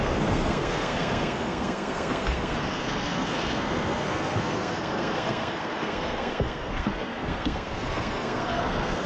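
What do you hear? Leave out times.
Loud, steady rush of whitewater rapids around a kayak running them, with splashing from the paddle strokes.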